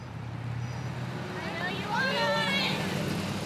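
A van driving past close by, its engine a steady low hum, with a voice calling out about two seconds in.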